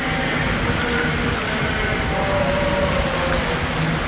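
A steady low rumble of street traffic, with a group of clergy faintly chanting a hymn in long held notes above it.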